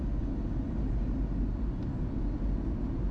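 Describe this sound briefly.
Airbus A320 cabin noise: a steady rush of jet engine and airflow noise, heavy in the low end, with no change in pitch or level.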